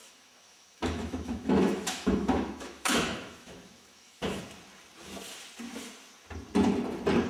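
A large box-shaped plinth being tipped and shuffled across a hard floor, with heavy thuds and scrapes in three bursts, the first about half a second in.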